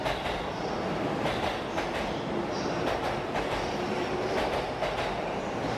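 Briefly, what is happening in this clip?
E233 series 1000 electric commuter train pulling out from a standstill.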